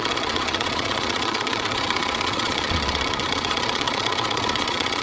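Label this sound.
sewing machine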